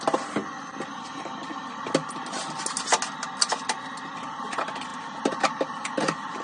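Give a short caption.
Cleaning products and tools being handled: plastic bottles and a caddy knocked and set down, and a wipe and mop in use, giving many short clicks and knocks over a steady background sound.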